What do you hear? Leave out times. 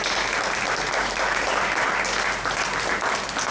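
Audience applauding steadily.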